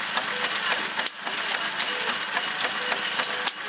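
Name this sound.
stationary engine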